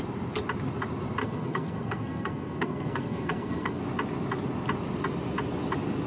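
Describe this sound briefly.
Inside an HGV's cab.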